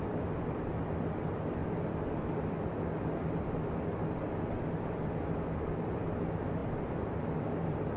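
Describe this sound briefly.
Steady, muffled rushing noise with a faint hum in it, unchanging throughout: the masking sound bed of a subliminal affirmation track.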